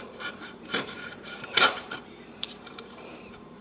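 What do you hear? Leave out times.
Steak knife sawing through the breaded crust of a country fried steak, a run of rasping scrapes with knife and fork clicking on the dish.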